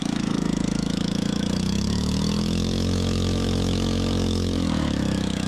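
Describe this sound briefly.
Motorized picnic table's engine running as it drives along.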